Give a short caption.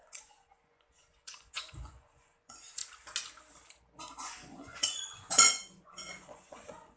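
Metal spoon scraping and clinking against a ceramic bowl while scooping rice, in a run of short scrapes and taps.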